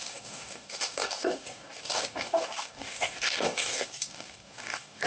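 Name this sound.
packaging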